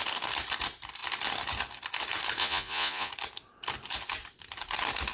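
A Rubik's cube's plastic layers being turned rapidly, a dense run of quick clicks and clacks with a short pause about three and a half seconds in. The turning works freshly added lubricant through the cube.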